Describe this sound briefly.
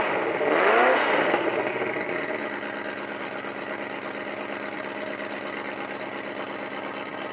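Ferrari F40's twin-turbo V8 idling steadily just after being started.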